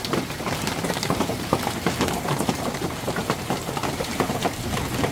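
Heavy hail shower: hailstones hitting paving slabs and garden plants in a dense, even stream of small impacts.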